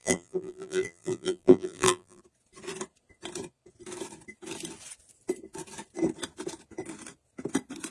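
Wasa mini crispbread rounds being set one by one into a glass jar: an irregular run of short, light taps and scrapes of hard crispbread against glass and against each other.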